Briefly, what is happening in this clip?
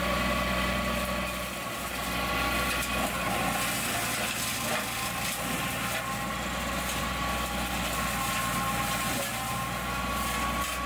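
Compact tractor's engine running under load, driving a Baumalight MP348 fixed-tooth brush mulcher through the PTO as its spinning carbide teeth chew up brush and small saplings. The engine pitch dips and recovers a couple of times as the mulcher bites into heavier growth.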